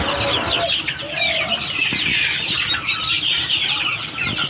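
A large flock of young Sonali chickens calling together: a dense chorus of many overlapping short, high, falling peeps.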